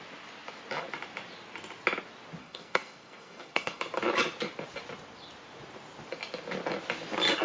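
Irregular clicks, scuffs and rustles from a pug puppy moving about on a dust mop as the mop is pushed over a hardwood floor, coming in several short flurries with the busiest near the end.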